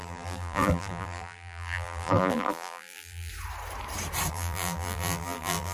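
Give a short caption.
Hand pruning saw cutting through a fallen pine limb in steady back-and-forth strokes.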